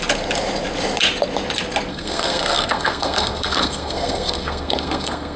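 Small clicks and taps of hard plastic parts being handled as a clear plastic dome piece is pegged onto a mecha action figure's head, with one sharper click about a second in.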